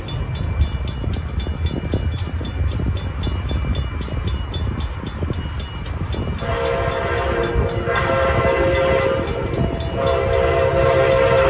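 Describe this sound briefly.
Amtrak passenger train horn sounding a series of blasts as the train approaches.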